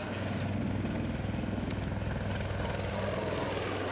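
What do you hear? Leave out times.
NH90 military helicopter running on the ground: a steady, loud din from its twin turboshaft engines and rotor.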